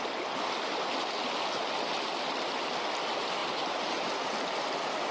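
Shallow, clear river water running fast over rocks and stones in a riffle, a steady, even rush of water.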